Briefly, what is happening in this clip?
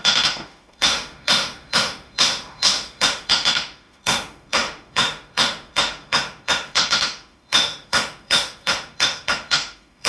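Hand hammer striking a red-hot bar of high-carbon tool steel on an anvil, drawing it out into a small slot drift.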